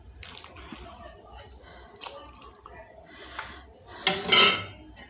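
Hot sugar syrup being ladled from a steel pot onto rice flour in a steel tray, with soft drips and splashes and the rustle of hands working the flour. A louder splash-and-scrape comes about four seconds in.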